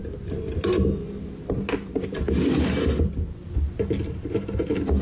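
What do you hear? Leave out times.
Hand screwdriver with a Torx bit working screws out of an ice maker's metal cube-cutter grid, with irregular clicking, scraping and clinking as the grid is shifted about on a wooden bench.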